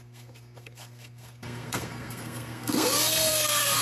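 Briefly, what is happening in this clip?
Steady electric hum of the welding arc during a tack weld.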